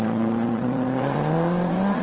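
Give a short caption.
Subaru Impreza GDA's turbocharged flat-four engine, heard from inside the cabin, driven hard through a gymkhana course. The revs hold.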